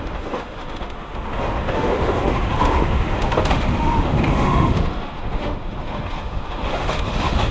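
Riding noise of an Altis Sigma electric dirt bike on a loose dirt trail: a steady rush of wind and tyre noise with a faint motor whine, getting louder about one and a half seconds in.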